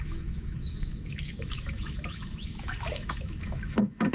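Wooden paddle boat being paddled, with water sounds and small knocks against the hull, and a bird giving two short falling whistled notes in the first second. About four seconds in, a few loud wooden knocks as the paddle is put down in the boat.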